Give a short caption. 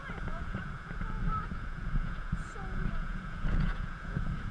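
Steady rushing of a mountain creek under low thumps and rumble from a moving, body-worn action camera on a trail.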